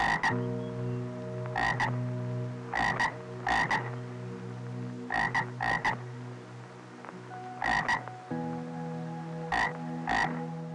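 Frogs croaking in short, sharp calls, most of them quick doubles, repeated every second or two over a steady hiss.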